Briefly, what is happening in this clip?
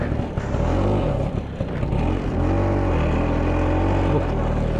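LML NV scooter's two-stroke engine running as it is ridden over a rough dirt off-road track.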